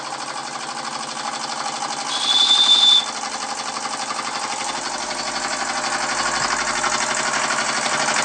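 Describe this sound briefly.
Empire B-43 model steam engine's single cylinder running fast with a rapid, even chuff that grows gradually louder.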